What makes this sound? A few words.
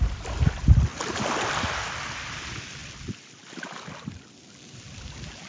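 waves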